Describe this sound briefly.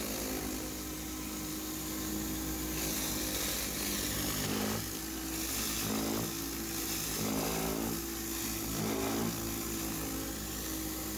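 A 4,000 PSI hot-water pressure washer running steadily under load, its engine drone mixed with the hiss of a rotary surface cleaner spraying hot water onto concrete.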